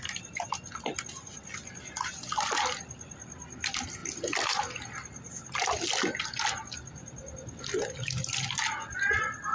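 Hands squeezing and kneading a watery slurry of geru (red ochre) and sand in a plastic bucket: irregular squelches, sloshes and drips, with the biggest splashes about 2.5, 4.5, 5.5 and 8.5 seconds in.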